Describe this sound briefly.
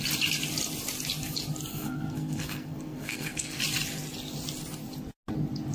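Half a lemon squeezed by hand over herbs, spices and oil in a glass dish: juice dripping and spattering in irregular spurts.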